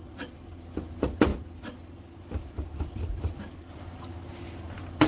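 Kitchen knife cutting dry salami sticks into thin strips on a cutting board: a run of irregular knife taps against the board, the loudest two close together near the end.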